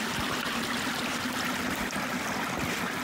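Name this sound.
creek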